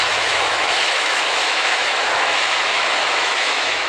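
Airbus A400M's four Europrop TP400-D6 turboprop engines running at take-off power as the aircraft makes its take-off run. A loud, steady rush that starts to fade near the end as the aircraft moves away.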